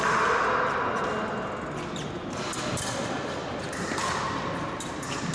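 Fencing-hall background: scattered clicks and knocks from footsteps and blades on the surrounding pistes, over a steady hall noise.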